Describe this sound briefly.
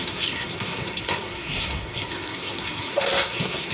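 Water running in a kitchen sink as dishes are washed by hand.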